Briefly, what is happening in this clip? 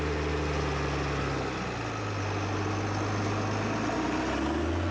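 Engine of a MAN 6x6 trial truck revving hard and dropping back again and again under load.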